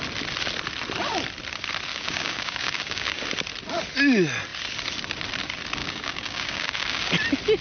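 Heavy storm rain, a dense steady hiss, pelting down outside an open tent door and on the tent's fabric.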